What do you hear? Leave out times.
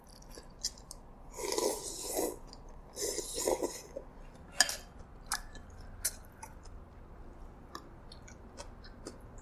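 Close-up eating sounds from noodle soup.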